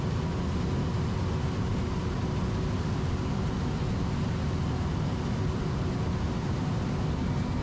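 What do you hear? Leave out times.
Harvest machinery running steadily: a continuous engine and mechanical noise with a few faint held tones, from the combine harvesting corn and the tractor with grain cart beside it.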